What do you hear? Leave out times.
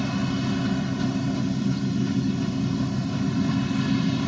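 New Holland combine harvester running as it cuts grain: a steady drone of engine and threshing machinery.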